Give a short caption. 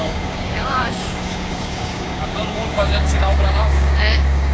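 Scania 113H truck's 11-litre six-cylinder diesel droning inside the cab while driving on the highway.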